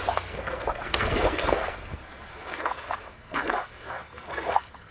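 Shallow water splashing and lapping as a toy fish is moved through it at the water's edge. About two seconds in, the sound changes to quieter, uneven water sounds with occasional swells.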